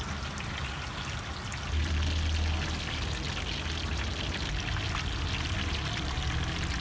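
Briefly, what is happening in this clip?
Prawn-topped lentil vadai deep-frying in a large wok of hot oil: a steady crackling sizzle.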